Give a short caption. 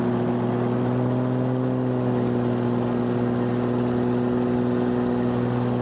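Maule M7-235-C's 235 hp Lycoming six-cylinder engine and propeller coming up to full takeoff power.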